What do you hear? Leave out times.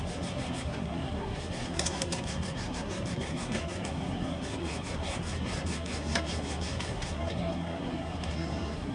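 Sand cloth rubbed back and forth on a copper suction line, cleaning the pipe bright before it is brazed.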